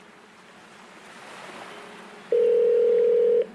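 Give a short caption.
Telephone tones.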